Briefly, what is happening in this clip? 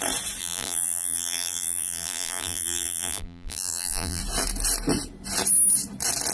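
High-voltage electric arc crackling and sizzling between a flyback transformer's pin and a nearby wire.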